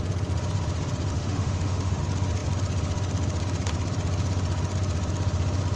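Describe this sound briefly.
Fishing boat's engine running steadily under way, a low drone with a couple of steady higher tones, over a constant rush of water.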